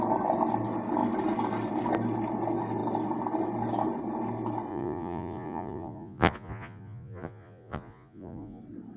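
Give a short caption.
Flushometer valve on a vintage "Standard" Expello urinal flushing.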